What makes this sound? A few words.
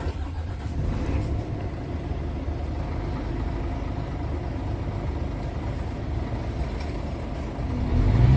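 truck engine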